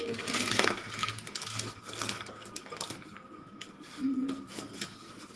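Crinkling and rustling of a plastic snack packet as it is handled and stuffed into a thin plastic carry bag, loudest in the first second and again about two to three seconds in.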